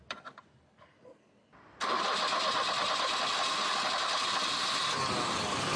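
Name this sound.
car engine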